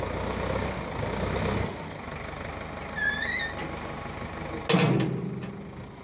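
Hindustan tractor engine running steadily, a little louder in the first two seconds. A short, high, rising squeal comes about three seconds in. A loud clank that rings briefly comes about five seconds in.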